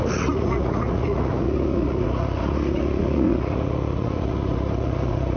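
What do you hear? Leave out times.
Honda dirt bike engine running under way, its pitch rising and falling with the throttle, over wind and rattle.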